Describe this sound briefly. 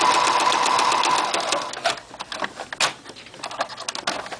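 Electric computerized sewing machine stitching in two runs.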